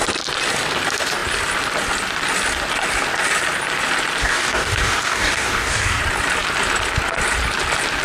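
Mountain bike tyres rolling over a dirt and gravel trail: a steady crackling hiss with scattered clicks and ticks, and wind rumbling on the microphone at times.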